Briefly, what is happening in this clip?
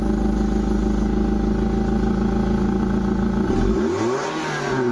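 Nissan Serena HFC26's four-cylinder engine heard at the tailpipe through an IMPUL Blast II aftermarket muffler.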